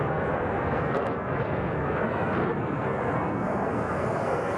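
Jet engine noise of a Dassault Rafale fighter in flight, its twin Snecma M88 turbofans heard from the ground as a steady, even rush with no breaks.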